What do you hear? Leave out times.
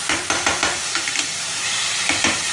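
Ginger-garlic paste sizzling steadily in hot oil with fried onions as it is stirred in the pan.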